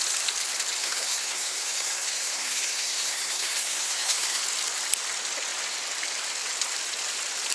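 Steady hiss of a fast-flowing stream and falling rain, with a few faint, scattered ticks.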